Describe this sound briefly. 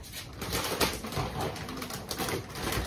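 Adhesive vinyl wrap being peeled off a car's door panel: an irregular crackling and ripping as the film pulls away from the paint.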